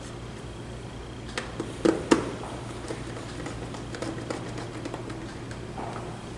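Handling noise from wiring a contactor: a few sharp clicks and taps from about one to two seconds in, then lighter scattered ticks, as hands work wires into its screw terminals.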